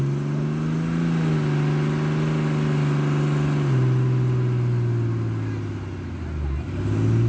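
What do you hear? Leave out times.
Cummins 6.7-litre inline-six turbo-diesel of a 2017 Ram 2500 held at high revs during a burnout, rear tyres spinning with a steady hiss.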